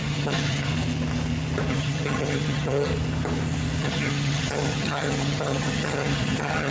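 Metal fork scraping and clicking against a small pan as it breaks up and stirs eggs in simmering water. Underneath is a steady hiss of bubbling water and a low hum. The clicks come thicker in the second half.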